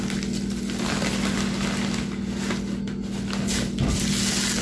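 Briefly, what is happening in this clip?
Plastic zip-top bag crinkling as handfuls of dried, crispy spinach leaves are pushed into it, the brittle leaves rustling and crackling in irregular strokes. A faint steady hum runs underneath.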